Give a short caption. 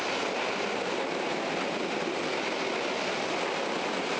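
A locomotive-hauled passenger train of Kereta Api Indonesia coaches running through the station at speed: a loud, steady rumble and rattle of steel wheels on the rails.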